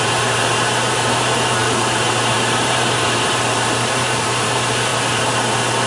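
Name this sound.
background noise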